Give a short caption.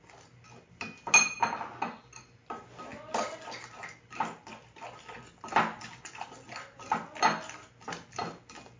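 A metal utensil beating eggs and flour into omelet batter in a ceramic bowl: quick irregular clinks and scrapes against the bowl, with a few louder strikes.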